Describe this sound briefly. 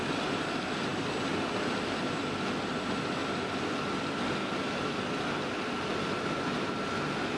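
Steady industrial machinery noise: a continuous drone with a constant high whine running through it.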